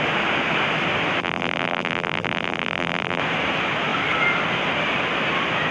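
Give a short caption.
Heavy typhoon rain pouring down steadily onto roofs and pavement: a dense, even hiss at a constant level.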